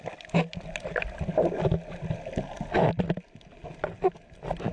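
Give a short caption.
Water sloshing and gurgling, with scattered knocks and thumps.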